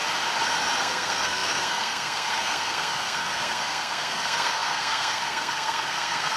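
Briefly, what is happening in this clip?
Wind rushing over the microphone on a moving Bajaj Pulsar NS200 motorcycle, with the single-cylinder engine's hum underneath.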